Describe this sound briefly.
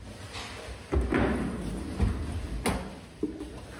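Wooden kitchen cabinet doors being worked by hand: a few swishes and knocks as they open and shut.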